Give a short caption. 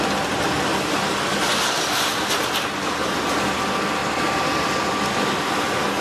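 Heavy demolition machinery tearing down a concrete building: a diesel engine running steadily with a hum, over continuous clatter and crunching of broken concrete debris.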